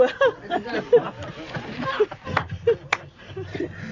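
People laughing and chattering in short bursts, with two sharp clicks about two and a half and three seconds in.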